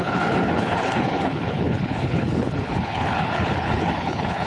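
Sikorsky S-92 helicopter hovering, its rotors and twin turboshaft engines running steadily, with a faint high whine that fades out early.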